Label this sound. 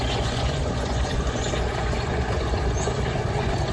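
water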